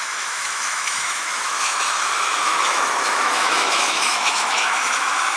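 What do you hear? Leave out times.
Water running from a garden hose onto a wet gravel driveway, with dogs lapping and biting at the stream.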